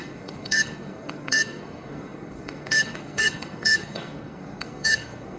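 Keypad tones of an Alcatel OT-1054D feature phone: seven short, identical beeps at uneven intervals as its keys are pressed to back out of the menus to the home screen.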